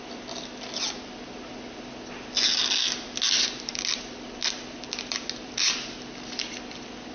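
Thin protective plastic film being peeled off a brushed-aluminium motherboard heat spreader: a string of short, irregular crackling tears starting about two seconds in. A faint steady hum runs underneath.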